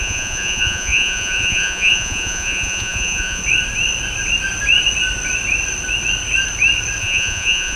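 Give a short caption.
Rainforest ambience.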